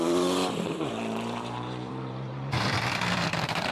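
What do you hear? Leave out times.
Small front-wheel-drive rally hatchbacks, a Renault Clio among them, accelerating hard up a hill-climb course, the engine note climbing through each gear and dropping back at every upshift. The sound comes in several separate passes that begin and end abruptly.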